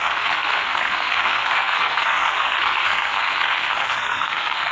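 A large crowd applauding steadily, as a thin, hissy roar of clapping on an old 1940s recording.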